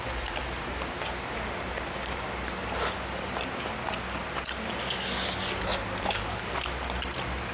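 Close-up chewing and biting of grilled marinated lamb, with scattered short, sharp clicks from the mouth and the meat.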